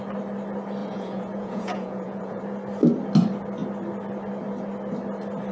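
Hand-fitting work on a motorcycle toolbox mount: a few light clicks of small parts being handled, then two sharp knocks about a third of a second apart a little over two and a half seconds in, over a steady low hum.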